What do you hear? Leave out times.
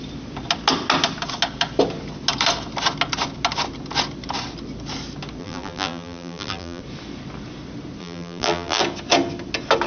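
Phillips screwdriver driving small machine screws with lock washers into a sheet-metal panel.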